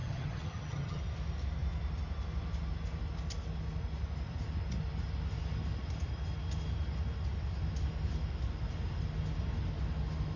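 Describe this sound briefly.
Union Pacific diesel freight locomotives approaching slowly, with a steady low engine rumble.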